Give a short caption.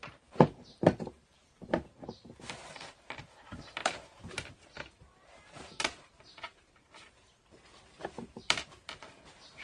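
A kitten scuffling on a hard floor as it pounces on and bats a mole, making scattered, irregular sharp knocks, taps and scrapes.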